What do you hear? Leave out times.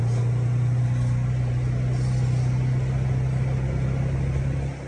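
Polaris side-by-side utility vehicle driving, its engine running with a steady low drone.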